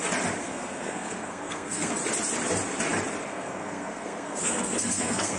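Automatic cardboard partition assembler machine running: a dense, steady mechanical clatter with stretches of high hiss that come and go every second or two.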